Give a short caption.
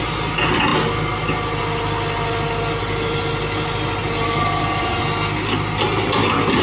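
Tata Hitachi Zaxis 120 hydraulic excavator's diesel engine running steadily under load as it digs soil.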